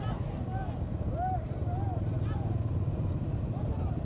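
Many motorcycle engines running together in a steady low rumble behind racing bullock carts. Short shouts rise and fall over it, the loudest about one and a half seconds in.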